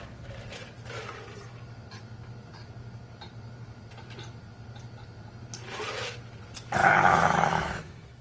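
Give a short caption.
Soft mouth and swallowing sounds while a man drinks from a pitcher.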